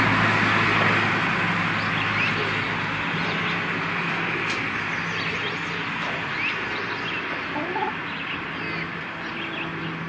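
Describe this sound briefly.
Hens clucking and calling in a backyard flock, short calls scattered through, over a steady low hum.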